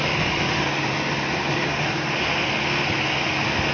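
An engine running steadily with a low, even hum under some rushing noise.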